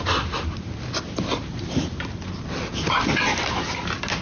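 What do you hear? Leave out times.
A Great Dane puppy and adult dogs playing: panting and scuffling.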